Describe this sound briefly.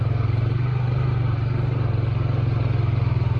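ATV engine running steadily while under way.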